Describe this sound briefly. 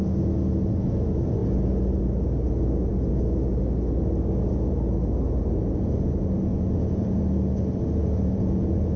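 Steady low drone of a boat's engine running at an even speed, a constant hum with a deep rumble beneath it.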